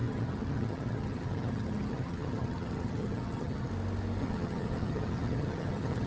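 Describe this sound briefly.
Ford 9N tractor's four-cylinder flathead engine running steadily while driving through mud, with another tractor running just ahead.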